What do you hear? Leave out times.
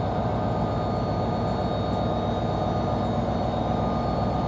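NJ Transit diesel locomotive-hauled commuter train approaching.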